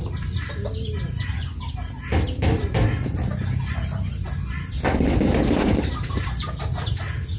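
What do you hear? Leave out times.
Brahma chickens clucking softly in their pen over a constant high chirping of small birds.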